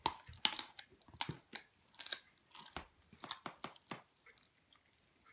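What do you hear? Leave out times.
A Hamiltonstövare hound chewing and gnawing a raw chicken leg quarter: irregular wet bites and crunches.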